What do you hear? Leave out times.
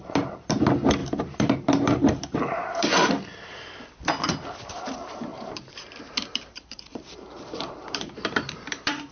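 Spanner and hands working on the nuts and studs of a cast-iron steam waggon regulator valve.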